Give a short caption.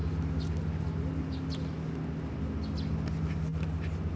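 Outdoor ambience: scattered short, high bird chirps over a steady low hum.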